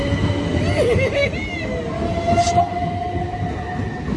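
Southern Class 377 Electrostar electric multiple unit pulling out of the platform close by, its wheels rumbling on the rails while a motor whine rises slowly in pitch as it gathers speed.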